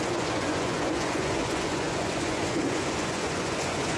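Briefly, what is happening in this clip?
Super Typhoon Odette's wind and driving rain: a loud, steady rush of noise.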